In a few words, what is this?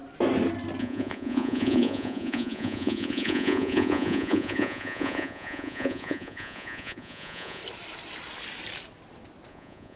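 pouring mushrooms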